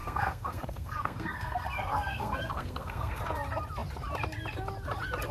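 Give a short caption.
Backyard poultry flock of chickens and turkeys clucking and calling, many short overlapping calls.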